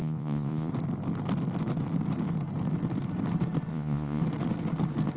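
Car driving steadily along a highway, heard from inside the cabin: an even low rumble of tyres and engine.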